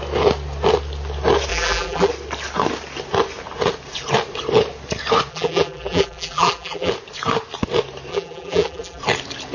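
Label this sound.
ice chewing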